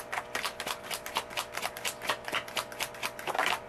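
A deck of tarot cards being shuffled by hand: a run of quick, irregular card slaps and clicks, with a denser flurry near the end.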